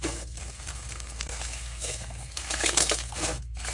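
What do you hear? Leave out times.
Fluffy, crunchy textured slime being pulled apart, stretched and squeezed by hand, giving a dense crackling, tearing sound.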